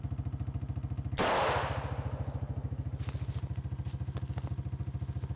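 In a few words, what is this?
revolver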